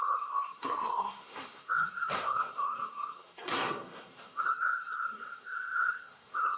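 A person whistling a wandering tune in short phrases, with a few clicks and knocks between them and one louder knock about three and a half seconds in.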